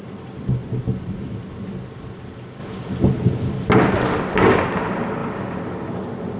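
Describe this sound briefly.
Artillery fire echoing over a city at night: a low steady rumble with a few dull distant booms.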